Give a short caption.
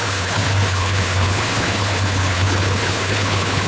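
A 1969 Dodge Charger Daytona's 426 Hemi V8 with dual four-barrel carburettors starting: a few clicks and clunks.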